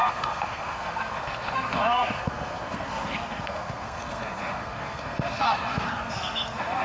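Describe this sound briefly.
Footballers shouting and calling to each other across an outdoor pitch, with sharp thuds of the football being kicked.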